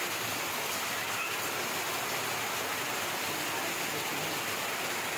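Heavy rain pouring down steadily onto waterlogged ground, a dense, even hiss with no let-up.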